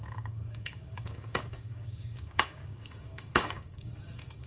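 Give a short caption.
Plastic blister packaging and label tape handled by hand, giving several sharp plastic clicks and taps.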